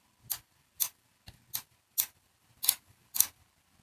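Computer mouse clicking: about seven short, sharp clicks at irregular intervals, faint.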